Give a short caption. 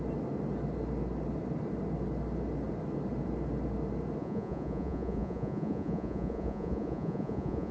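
Airliner cabin noise heard from a window seat: the steady rush of the engines and airflow.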